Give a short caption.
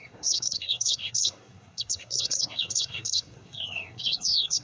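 Yellow-fronted canary (Mozambique canary) singing in lively repeated phrases: quick high trills alternate with clear whistles that slide down in pitch, each phrase broken by a short pause.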